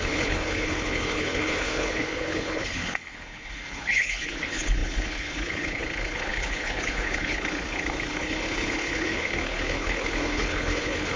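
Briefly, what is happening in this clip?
Hire go-kart engine revving, heard from the driver's seat.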